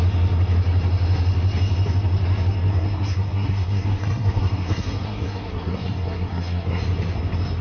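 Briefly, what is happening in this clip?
Indian Railways EMD diesel locomotive pulling out with a deep, steady engine throb and a steady whine.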